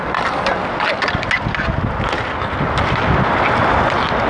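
Inline skate wheels rolling on a roller hockey rink floor, with irregular sharp clacks of hockey sticks and puck.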